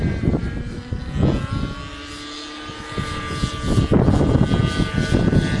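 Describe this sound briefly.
Radio-controlled nitro helicopter in flight, its Thunder Tiger 53 two-stroke glow engine and rotor buzzing with a pitch that keeps wavering up and down as it manoeuvres. Gusty wind rumbles on the microphone underneath.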